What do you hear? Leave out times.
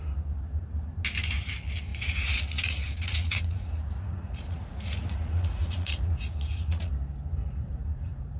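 Thin silver craft wire being folded and pulled straight through the fingers on a cutting mat: scattered light clicks, scrapes and metallic clinks.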